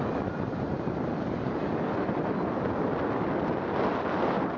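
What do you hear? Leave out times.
Wind buffeting the microphone: a loud, steady rushing that covers everything else.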